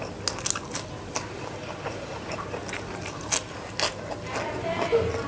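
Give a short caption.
Close-up chewing of a mouthful of food, with crisp crunches as raw lalapan vegetables are bitten.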